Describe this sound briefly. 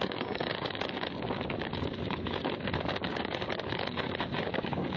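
Mountain bike riding over a rough dirt woodland trail, heard through a bike-mounted action camera: a steady rumble of tyres on the ground with a dense run of rattles and knocks from the bike, and wind buffeting the microphone.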